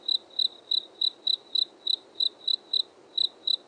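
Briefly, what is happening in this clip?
Cricket chirping.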